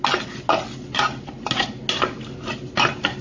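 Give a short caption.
A plastic food-processor bowl and a utensil knocking and scraping against a mixing bowl as chopped chickpeas are emptied and scraped out.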